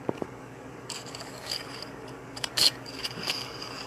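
Handling noise from small plastic toy figures and a tin button badge being picked up and moved over a floor: rubbing and scraping with a few light clicks, the sharpest one near the end.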